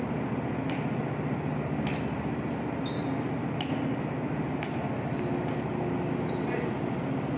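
Basketball being dribbled on a ship's deck, a sharp smack about once a second, over a steady low drone of the ship's machinery.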